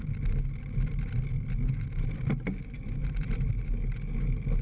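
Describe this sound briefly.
Continuous rumble of wind and tyre noise from a camera mounted at a mountain bike's front wheel, riding over a dirt trail covered in dry leaves, with a few brief knocks from bumps.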